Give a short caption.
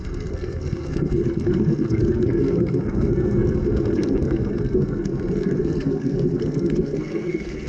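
Muffled underwater noise heard through a GoPro's waterproof housing.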